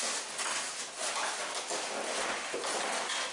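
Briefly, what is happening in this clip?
Large flat-pack cardboard box being handled and tilted up off the floor.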